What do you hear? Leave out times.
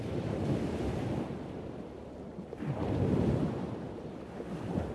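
Sea waves washing in.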